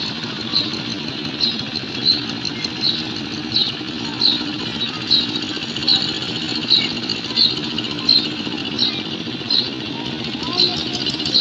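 Steady low engine hum in the background, with a short high chirp repeating evenly about every three-quarters of a second.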